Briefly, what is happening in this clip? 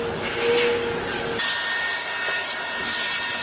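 VacMaster 12-gallon, 5.5 hp wet/dry shop vac running, air rushing through its hose with the motor set to blow.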